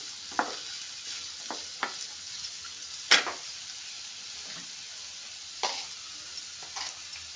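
Chopped carrots, beans and onion sizzling in oil in a stainless steel kadai, stirred with a wooden spatula that scrapes and knocks against the pan several times, the loudest knock about three seconds in.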